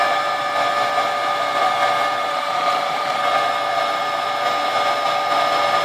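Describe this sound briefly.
Homebuilt CNC router carving a wood sign in a long raster pass: the router motor runs with a steady whine over the noise of the bit cutting.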